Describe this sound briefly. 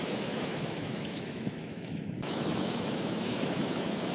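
Sea surf on a pebble beach, with wind buffeting the microphone, loud and steady.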